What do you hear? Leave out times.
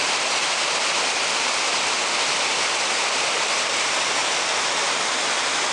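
A mountain stream rushing steadily: a constant, unbroken hiss of running water.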